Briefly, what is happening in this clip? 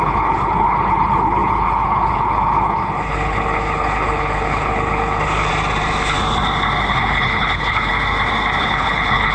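Oliver tractor engine running steadily. Its tone changes abruptly several times.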